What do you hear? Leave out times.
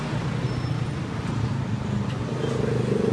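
Street traffic: motor vehicle engines running close by at a steady hum.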